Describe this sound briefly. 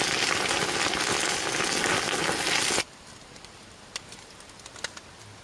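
Campfire crackling and sizzling as oily trout remains burn on it, with many small pops.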